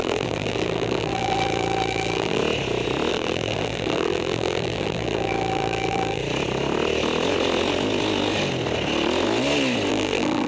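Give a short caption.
Husqvarna enduro motorcycle engine, picked up by a helmet-mounted camera, revving up and falling back again and again as the bike is ridden hard along a trail.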